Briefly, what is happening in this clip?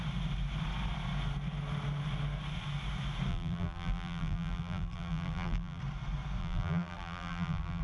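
Rally car engine at full stage pace on a gravel road, repeatedly climbing in pitch and dropping back as it accelerates and shifts gears, over constant tyre and gravel noise.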